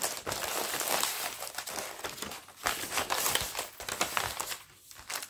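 Packaging crinkling and rustling as it is handled, in irregular bursts, going quieter about four and a half seconds in.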